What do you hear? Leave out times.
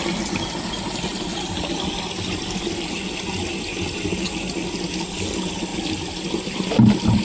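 Spring water running and trickling steadily among rocks.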